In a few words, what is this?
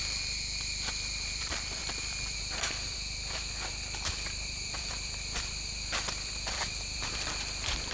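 insects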